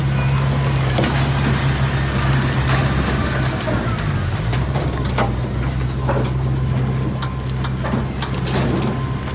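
Small Komatsu bulldozer's diesel engine running steadily, with scattered clicks and knocks from the machine at work. The engine note sags briefly about four seconds in, then recovers.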